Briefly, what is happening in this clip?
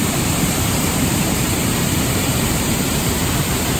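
Waterfall pouring into a pool: a loud, steady rush of falling water.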